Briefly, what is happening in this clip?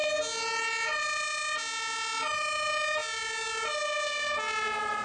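Two-tone sirens of passing fire engines, alternating steadily between a high and a low tone.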